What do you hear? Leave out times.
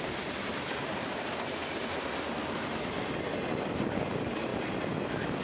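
A CSX mixed freight train's hoppers and tank cars rolling past close by at speed: a loud, steady noise of steel wheels running on the rails that carries on without a break.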